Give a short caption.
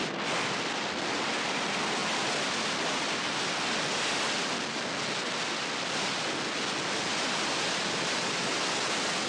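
Motorboat engine running with a steady low hum.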